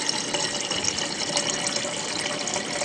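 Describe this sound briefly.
Water running steadily from a kitchen tap into a stainless steel pitcher, filling it.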